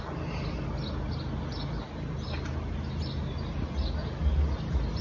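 Wind rumbling on the microphone, with a small bird chirping over and over, about two chirps a second.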